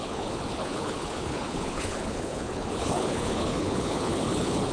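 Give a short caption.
Ocean surf: waves breaking and foamy water washing up the sand close by, a steady rush with a few brief clicks.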